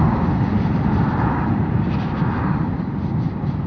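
Wind rumble and tyre and road noise from an electric motorcycle being ridden, slowly easing as it slows from about 28 to 20 mph. Oncoming traffic, a lorry and then cars, swells past a few times.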